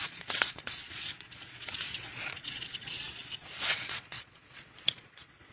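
Clear plastic film crinkling and crackling as it is handled and wrapped around a fresh graft, with a few sharper snaps among the rustling.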